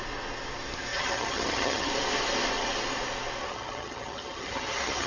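Steady rushing hiss of a stainless-steel steam-distillation still with its water boiling on an electric hot plate, over a faint low hum.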